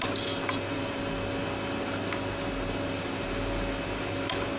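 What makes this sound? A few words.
hum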